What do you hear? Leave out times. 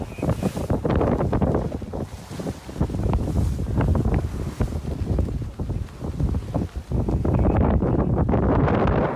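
Wind buffeting the microphone over the rush of water and spray along the hull of a heeled sailing yacht driving through the sea.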